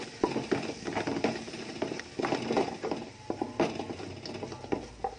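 Wooden spatula scraping and knocking against the bottom and sides of a large metal pot, stirring a thick frying onion-and-spice masala in quick, repeated strokes, a few a second.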